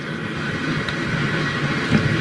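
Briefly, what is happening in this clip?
Small hard objects being handled, with light clicks and small metallic clinks and a few louder clatters, over a steady low hum.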